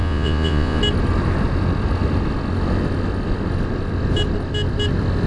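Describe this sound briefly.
Hero Splendor motorcycle running steadily at road speed.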